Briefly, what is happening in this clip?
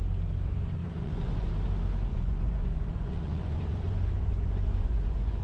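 Semi-truck tractor's diesel engine running steadily, heard from inside the cab as the tractor drives slowly through the yard without its trailer, with a few faint clicks.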